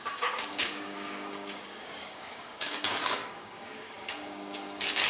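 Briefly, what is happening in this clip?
Electric arc welding on a steel lift guide-rail bracket: the arc crackles and sputters irregularly.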